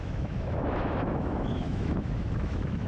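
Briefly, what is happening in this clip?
Heavy wind buffeting on the microphone of a downhill mountain bike at speed, with the tyres running over dry dirt and gravel and the bike rattling and knocking over bumps. A few brief high squeaks come through.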